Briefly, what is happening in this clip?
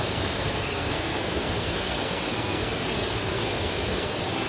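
Steady, even rushing of a large waterfall, a constant wash of falling water with no breaks.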